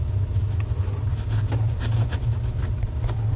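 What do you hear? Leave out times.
Steel nib of a TWSBI ECO fountain pen scratching faintly over Clairefontaine paper as cursive is written, in short strokes with small pauses between words. A steady low hum runs underneath.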